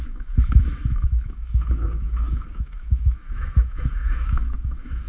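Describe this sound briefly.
A Doppelmayr CTEC fixed-grip triple chairlift ride: wind rumbling on the microphone, with irregular low knocks.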